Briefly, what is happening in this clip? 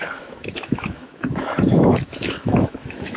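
Mountain bike being ridden over a rough forest trail: the tyres rumble on dirt and wood, and the bike rattles with frequent knocks over bumps, loud and uneven.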